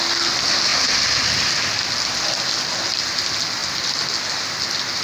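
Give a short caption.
Rain falling steadily on a street and wet pavement.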